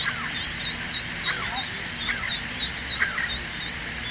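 Mallard ducklings peeping: a fast series of short, high chirps with a few louder falling calls mixed in.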